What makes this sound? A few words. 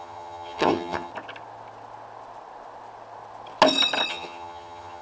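throwing knife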